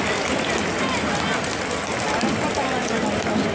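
Baseball crowd in a domed stadium, many people talking at once in a steady murmur, with a few sharp claps scattered through it.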